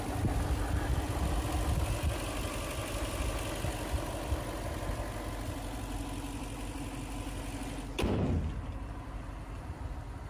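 2001 Toyota Land Cruiser engine idling steadily. About three-quarters of the way through, the hood is slammed shut with a single loud bang, and the idle sounds a little quieter after it.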